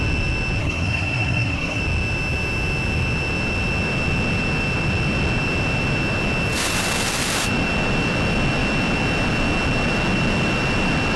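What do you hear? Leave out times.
Brushless motor and 8x6 propeller of a Mini Talon FPV plane in cruise, heard through the onboard camera microphone.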